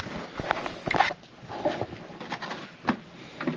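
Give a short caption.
Handling noises at a camp table: a foil freeze-dried meal pouch crinkling amid irregular taps, knocks and clatters of cooking gear.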